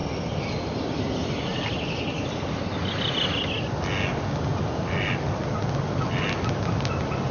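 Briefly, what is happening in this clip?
Birds calling over a spring marsh.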